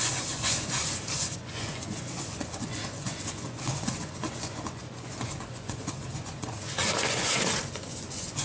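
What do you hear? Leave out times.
Wooden rolling pin rolling out soft yeast dough on a stone countertop: quiet rubbing and pressing with scattered light knocks of the pin and hands on the counter.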